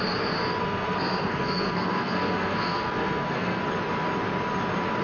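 UTA FrontRunner commuter train running along the track, heard from the leading cab: a steady rumble of wheels and running gear. A few short high-pitched squeals come in the first three seconds, and a steady high tone starts about half a second in.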